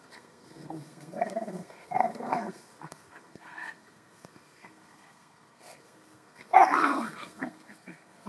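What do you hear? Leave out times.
Jack Russell terrier growling in play while mouthing a large plastic ball, in three bouts.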